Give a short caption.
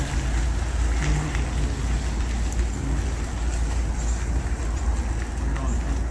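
Wheelchair and handcycle wheels and footsteps crunching on a crushed-stone trail, the crunching thinning out as they move away, over a steady low wind rumble on the microphone.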